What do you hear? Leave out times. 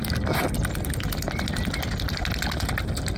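Mute swan feeding in shallow water at the shore, its bill dabbling and clicking as it picks up seeds, with birds calling in the background.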